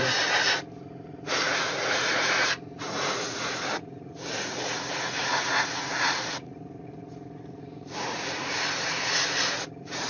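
Airbrush spraying paint in about nine short hissing bursts, each started and stopped at the trigger, with brief pauses between. A steady low hum runs underneath.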